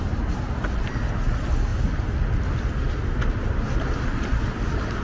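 Steady low rumble of road traffic with outdoor background noise, and a few faint ticks.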